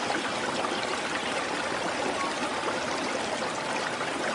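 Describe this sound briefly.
A steady, even rushing noise with no rhythm or pitch, like flowing water.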